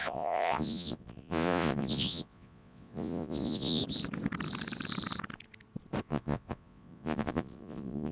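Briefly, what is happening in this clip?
Experimental musique concrète built from several tracks recorded on tape, with no samples or effects. Abrupt cuts jump between noisy fragments and high whistling tones.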